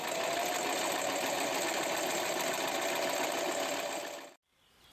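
Sewing machine stitching at a steady, fast rate, stopping about four and a half seconds in.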